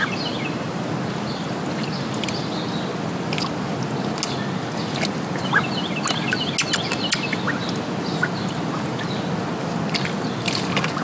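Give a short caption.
Blue Swedish ducks dabbling in shallow muddy water: scattered small splashes and bill clicks over a steady low trickle of water.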